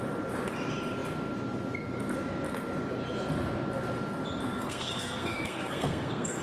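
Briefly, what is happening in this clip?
Table tennis balls clicking and pinging off bats and tables, many short overlapping strikes from several tables at once, over a steady din in a large hall with a thin, steady high whine.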